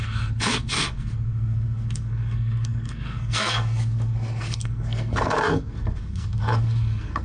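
Several short, sharp knocks and scrapes of lumber being handled and fitted together, over a steady low hum.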